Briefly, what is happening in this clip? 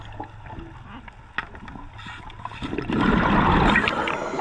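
Scuba diver's regulator breathing heard underwater.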